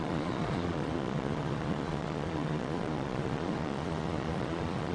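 Steady low background rumble with an even hum, unchanging throughout.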